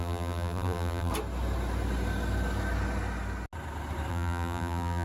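1989 Ford E-150 van engine idling steadily, running the way it should. The sound drops out for an instant about three and a half seconds in.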